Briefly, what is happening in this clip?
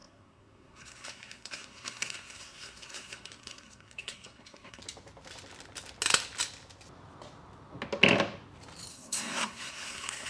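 Objects being handled.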